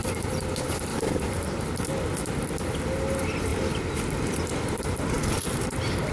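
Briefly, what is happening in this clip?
Small seed-eating birds, mostly European greenfinches, pecking and husking seeds on the ground: scattered small clicks and taps, over a steady low background rumble.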